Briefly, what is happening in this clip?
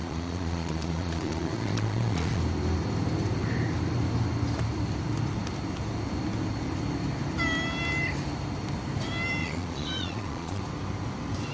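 Cat meowing over and over.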